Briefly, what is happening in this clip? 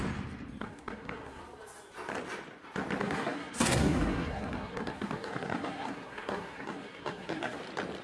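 Gunfire: loud single shots and short bursts of automatic fire at irregular intervals, each with an echoing tail.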